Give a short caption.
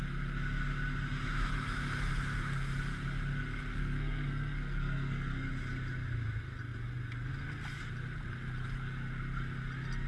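A motor vehicle's engine running steadily at a fairly even speed, with a bumpy rumble.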